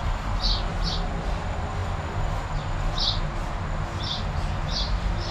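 A small bird chirping: about seven short, high chirps at irregular intervals, over a steady low background rumble.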